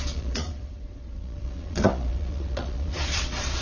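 Snap ring pliers and a steel snap ring clicking and scraping against a new ball joint pressed into a lower control arm, as the ring is worked into its groove. A few sharp metal clicks, the loudest about two seconds in, over a steady low hum.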